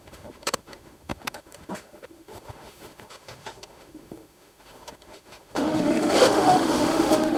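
Light metal clicks and knocks as parts of a horizontal bandsaw's steel vise are handled and set, then a much louder rough scraping noise for about two seconds near the end that cuts off suddenly.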